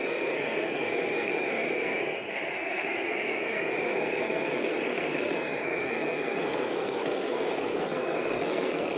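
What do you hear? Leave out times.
Electric gear motors and 3D-printed tracks of a 1:14 scale RC bulldozer running as it pushes soil with its blade.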